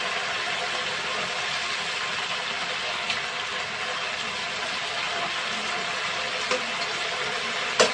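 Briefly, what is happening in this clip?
Chicken drumsticks deep-frying in a pot of hot oil: a steady sizzling hiss. A few sharp clicks from metal tongs knocking the pot as the pieces are turned.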